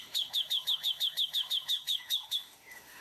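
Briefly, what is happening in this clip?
White-rumped shama (murai batu) giving its agitated rattling call, the kretekan: runs of rapid, evenly repeated notes broken by short whistled phrases.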